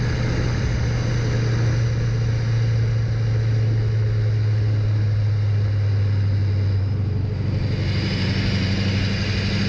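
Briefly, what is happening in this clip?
LLY Duramax 6.6-litre turbodiesel V8 heard at its tailpipe while the truck drives: a steady exhaust drone whose pitch steps up and down a few times as engine speed changes. A high rushing hiss rises over it for long stretches.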